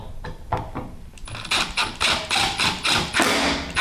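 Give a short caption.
Milwaukee cordless impact driver driving screws into the steel mounting brackets of an electric fireplace, in short runs of rapid hammering.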